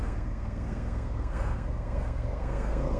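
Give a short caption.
Honda Africa Twin motorcycle engine running as the bike rides along a dirt track, steady and getting gradually louder.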